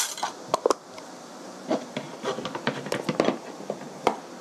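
Small kitchen items being set down and handled on a tabletop: a quick clatter of a spoon and jar at the start, then a scatter of small taps, scrapes and rustles, and one sharp tap near the end.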